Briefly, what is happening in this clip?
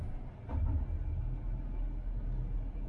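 Tram running along its track: a steady low rumble broken by a few sharp knocks.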